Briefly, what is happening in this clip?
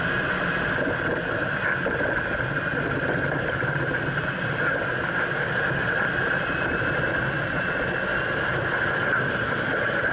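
2015 Jeep Wrangler Rubicon driving over sand, heard from a camera under the front suspension: a steady drone of engine and running gear with wind noise.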